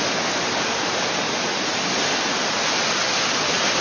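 Heavy surf breaking on a rocky shoreline, a steady rush of churning water without distinct separate crashes.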